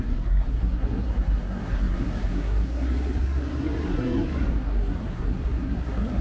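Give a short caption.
A motor vehicle's engine running close by over street traffic noise.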